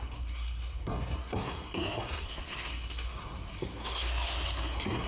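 A few light knocks and clicks, scattered at uneven gaps, with some faint rustling in a small room.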